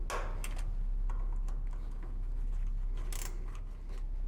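A small torque wrench tightening the tooth belt wheel bolts to 8.4 Nm: one sharp click about a third of a second in, then a lighter click and a few faint taps, over a steady low hum.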